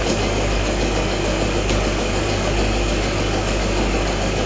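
Steady low hum and hiss of background room noise, with a faint click about one and a half seconds in.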